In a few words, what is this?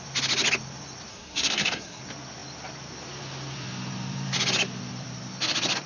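power tool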